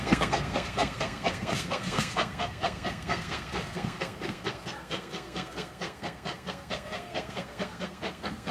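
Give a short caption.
Railway coach wheels running over rail joints close by in a steady, rapid clickety-clack that fades as the train draws away.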